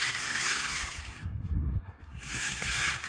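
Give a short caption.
Electric RC car's motor and gear drive whirring in repeated bursts of throttle, its drift tyres spinning on wet asphalt. Later the bursts cut out in places, as the traction control turns the throttle down when the wheels spin.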